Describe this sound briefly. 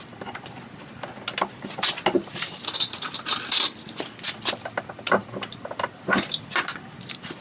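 Irregular metallic clicks, scrapes and sharp knocks as a metal pick digs the old epoxy filler out of the eye of a loose claw hammer head, the handle working loose in it.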